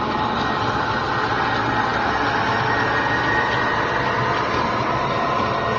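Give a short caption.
OO gauge model trains running along the track: a steady mechanical whirr of small locomotive motors and wheels.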